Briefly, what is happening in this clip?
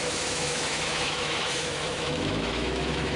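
Ford L9000 dump truck's diesel engine pulling while the truck creeps along tailgate-spreading gravel.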